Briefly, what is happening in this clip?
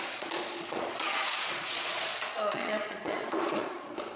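Tissue paper rustling as a gift box is pulled out and opened, with a few soft knocks of the box being handled on the counter.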